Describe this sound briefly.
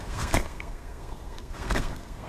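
A fishing lure cast from a small boat and worked back across the water's surface: a handful of short, irregular clicks and splashes.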